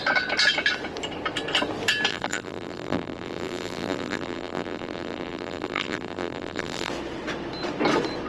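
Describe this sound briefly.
Steel locking pins and tools clinking and knocking against the steel cross-arms of a tow truck's underlift as the pins are fitted and secured, in irregular clusters of metallic clicks and rattles.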